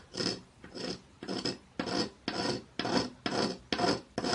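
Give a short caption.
Dark abrasive stone rasping back and forth over the edges of glass mosaic tiles.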